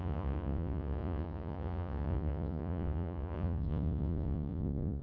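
Wind buffeting the microphone of a camera carried aloft on a parasail: a loud, unbroken rumbling rush of air, heaviest in the low end.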